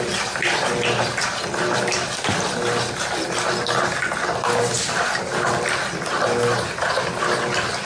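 Plastic spoon stirring a liquid soap mixture of oil, detergent and lye solution in a plastic bowl, with scattered light clicks of the spoon against the bowl. A faint short hum repeats about once a second.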